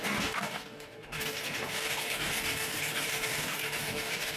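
Aluminium foil tray and its foil cover crinkling and rustling as they are handled, a dense crackling that sets in about a second in, after a brief knock near the start, over a steady hum.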